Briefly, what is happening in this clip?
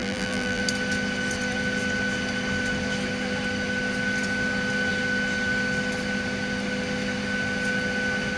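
Steady cabin hum inside a parked Boeing 737-700: the air-conditioning and ventilation run with a high, steady whine over a low drone, with a few faint clicks.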